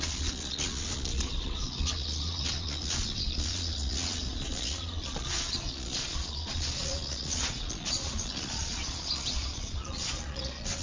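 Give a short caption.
Stiff broom sweeping dry leaves and grit across paving in short, irregular scraping strokes, with birds chirping in the background.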